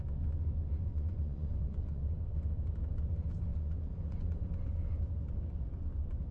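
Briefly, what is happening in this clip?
Volvo FH 460 truck's 13-litre six-cylinder diesel running steadily with road rumble, a deep even drone.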